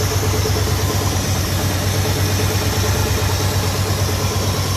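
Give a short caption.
Chrysler 440 big-block V8 idling steadily while warm, with a soft knock that in person is more of a suction sound. The oil light comes on at idle, and the owner fears low oil pressure from debris blocking the oil pickup.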